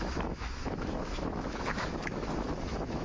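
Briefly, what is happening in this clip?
Steady wind buffeting the microphone, over the rumble of an electric mountain bike's tyres rolling down a rough, rocky trail.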